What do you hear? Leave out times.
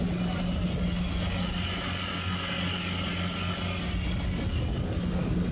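A boat engine droning steadily over heavy rushing wind and water in choppy seas.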